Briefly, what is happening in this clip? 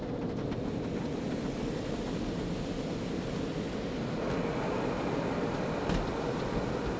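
An automatic car wash heard from inside the car: a steady rumble of water spray and rotating brushes working over the body and windows.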